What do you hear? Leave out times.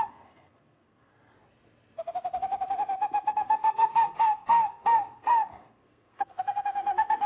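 A man imitating an owl's call with his mouth through cupped hands.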